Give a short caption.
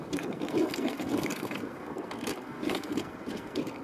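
Electric mobility scooter riding over road and brick-paved sidewalk: a steady motor hum under tyre noise, with scattered knocks and rattles from bumps in the pavement.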